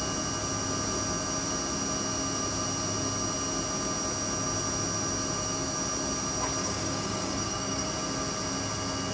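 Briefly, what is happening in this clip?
Jet airliner's engines and rushing airflow heard inside the cabin while climbing out after takeoff: a steady roar carrying a low hum and a high whine.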